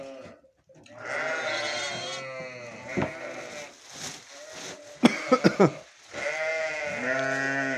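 Sheep and goats bleating, several long calls one after another.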